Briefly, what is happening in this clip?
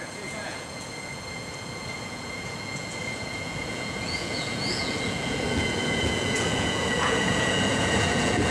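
JR East E231 series electric train pulling out and accelerating past: a whine from its drive in several tones that shift in pitch, with the wheels clicking over rail joints.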